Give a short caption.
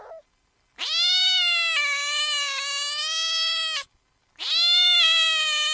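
Domestic cat meowing.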